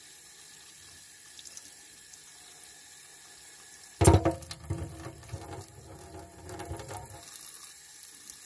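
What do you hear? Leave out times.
Tap water splashing onto a small piece of ceramic diesel particulate filter held in tongs in a sink, back-flushing loosened ash out of its channels.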